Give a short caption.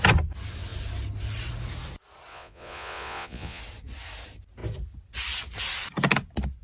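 A Toyota Tundra pickup's power-operated parts and trim being worked.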